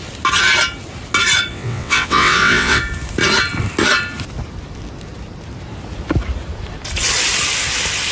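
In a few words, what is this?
frying food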